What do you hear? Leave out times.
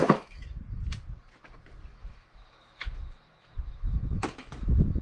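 Aerosol spray paint cans hissing in short bursts, with metal cans clinking and knocking as they are handled and set down on the table.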